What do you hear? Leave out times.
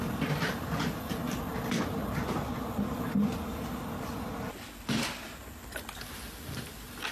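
Scattered knocks and clatters of bread-making work at a clay tandoor, over a steady hum.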